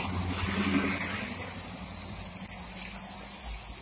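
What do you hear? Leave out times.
Crickets chirping steadily, a high pulsing trill that carries on throughout.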